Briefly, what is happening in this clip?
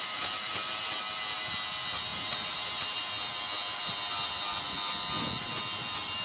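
Handheld angle grinder with an abrasive disc grinding steel off the chipped tongue rail of a railway switch, a steady grinding noise over the motor's whine.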